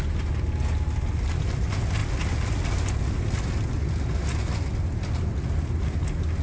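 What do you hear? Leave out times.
Cabin noise of a Boeing 787-9 airliner landing and rolling out on the runway: a steady low rumble throughout.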